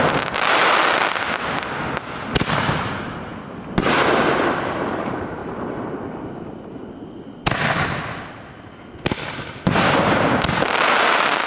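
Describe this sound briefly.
Consumer aerial firework cakes firing shells in quick succession.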